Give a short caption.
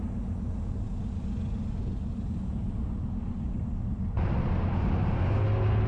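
Pickup truck driving along a road while towing a car: steady engine and tyre rumble, heard with the microphone out of the window.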